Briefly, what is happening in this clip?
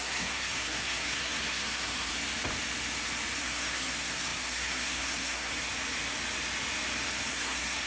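Band sawmill machinery running steadily with an even hiss and low hum while the blade is not cutting.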